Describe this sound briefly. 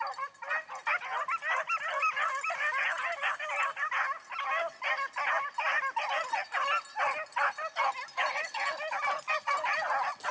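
A pack of beagles baying in full cry as they run a rabbit's trail, many calls overlapping without a break.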